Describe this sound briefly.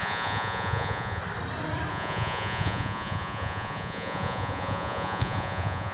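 Indoor volleyball play in a gym: sneakers squeak briefly on the court floor several times, the ball thuds on hands or floor, and indistinct voices carry in the echoing hall.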